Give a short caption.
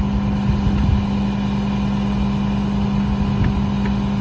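Rear-loader garbage truck idling steadily with a constant hum. Yard-waste carts are tipped into the hopper.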